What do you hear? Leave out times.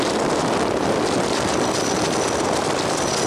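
Freight train of double-stack container cars rolling past with steady rail and wheel noise, while the locomotive's air horn sounds chords in long blasts.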